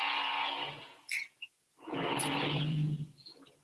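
A person's voice making two long, drawn-out sounds, each held for over a second, with a sharp click between them.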